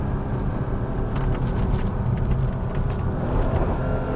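Mercedes-AMG C63 S Coupe's twin-turbo V8 running steadily while driving in Sport Plus mode, heard from inside the cabin as a low, even drone, with a few faint clicks over it.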